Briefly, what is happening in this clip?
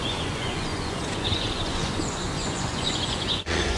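Outdoor ambience: steady wind noise on the microphone with faint, scattered bird chirps.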